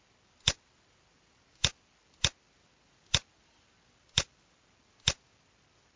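Computer mouse clicking, seven single clicks at uneven intervals.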